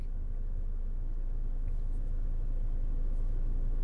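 Steady low rumble of a car, heard from inside the cabin.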